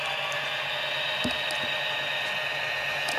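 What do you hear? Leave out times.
Tsunami sound decoder in an HO-scale Proto 2000 GP60 model playing its EMD 710 diesel engine sound through the model's small speaker, running steadily.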